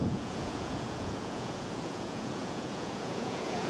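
Stormy sea rushing and breaking in white foam along a large ship's hull, with strong wind blowing over the microphone; a few low gusts buffet it right at the start.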